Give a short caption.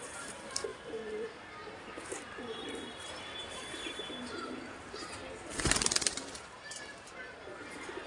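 Domestic pigeons cooing over and over in low, wavering calls.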